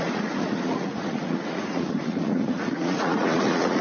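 Strong wind buffeting the phone's microphone, mixed with storm waves breaking and surging over a sea wall, the noise growing louder about three seconds in.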